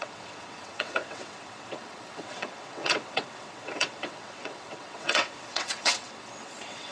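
Irregular sharp clicks and taps of small metal parts being handled and seated by hand inside a hydrostatic transmission case. The loudest is a single sharp clack about five seconds in.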